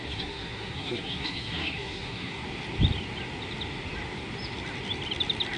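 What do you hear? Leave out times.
Wild birds chirping, short high calls scattered throughout, over steady outdoor background noise with a thin constant high tone.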